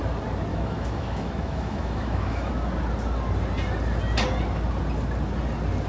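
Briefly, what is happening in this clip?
City street ambience.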